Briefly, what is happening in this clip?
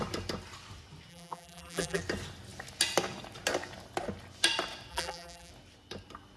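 Metal utensils clinking and scraping against a pot while boiled vegetables are stirred.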